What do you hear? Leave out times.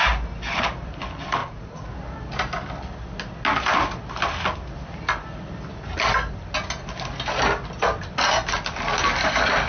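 Tins and plastic-wrapped milk packs being handled and set down on a tiled floor: crinkling plastic and scattered knocks of cans.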